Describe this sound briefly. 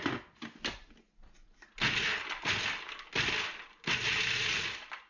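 Food processor pulsed again and again, chopping walnuts with onion and garlic.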